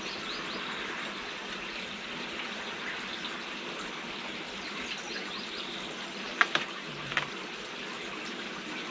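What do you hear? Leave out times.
Steady outdoor background hiss.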